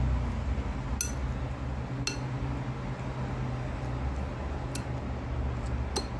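Chopsticks clinking against a ceramic bowl about four times, each a sharp click with a brief ring, over a steady low hum.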